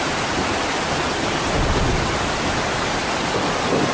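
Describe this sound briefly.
Heavy rain with runoff water pouring off a roof: a steady, dense hiss of falling and splashing water.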